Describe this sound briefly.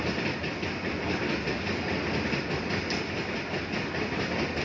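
Freight train of covered hopper wagons rolling past, the wheels clattering steadily over the rail joints.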